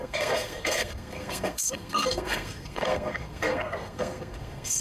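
Steel box-section tubing clanking and knocking against a steel frame as pieces are handled and set in place, several separate metallic clinks with a short ring.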